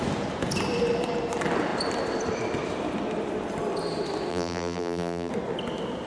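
Futsal being played in a sports hall: players' shoes squeal briefly and repeatedly on the court floor while the ball is kicked, over a steady din of the hall. A sharp thud of a ball strike comes near the end.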